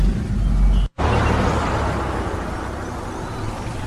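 Steady low rumbling background noise, broken by a sudden brief silence about a second in, where the sound track cuts.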